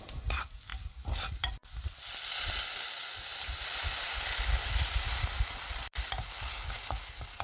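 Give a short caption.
Oil sizzling in a pot as minced pork is stir-fried, with a wooden spatula scraping and stirring against the pot bottom.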